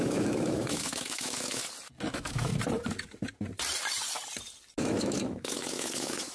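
Glass bottles and jars smashing and shattering on stone paving: several crashes of breaking glass one after another, each starting and stopping abruptly. Some of the jars are filled with coloured powder.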